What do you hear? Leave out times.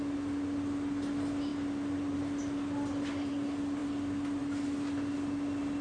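Steady running noise inside an SMRT C151A train carriage, with a constant hum at one pitch throughout.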